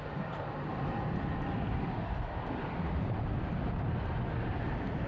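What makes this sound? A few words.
traffic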